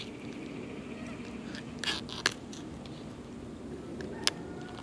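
Fillet knife working through a fish: a few sharp clicks and scrapes against bone, over a steady low hum.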